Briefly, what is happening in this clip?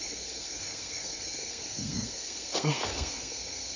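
Steady high insect chorus in the background.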